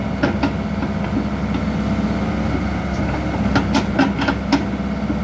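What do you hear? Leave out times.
John Deere 85D midi excavator's diesel engine running steadily while the boom, arm and bucket are worked, with scattered sharp clanks from the moving attachment.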